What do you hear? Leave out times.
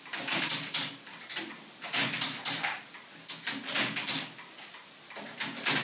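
A K'Nex binary calculating machine's plastic mechanism clicking and clacking in irregular bursts as bits are set.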